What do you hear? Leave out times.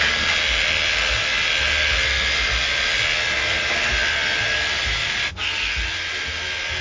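Heiniger electric dog clipper running steadily as its blade cuts through a Hungarian Puli's dense matted coat close to the skin.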